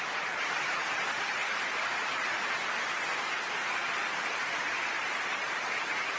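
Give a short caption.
Large theatre audience applauding.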